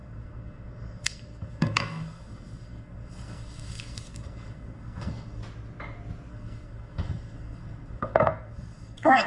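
Scattered kitchen handling noises: a few light clicks and knocks, a fuller knock about one and a half seconds in, over a steady low hum.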